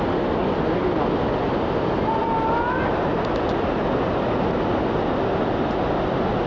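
Steady rushing noise of the whitewater river rapids below, mixed with wind on the microphone.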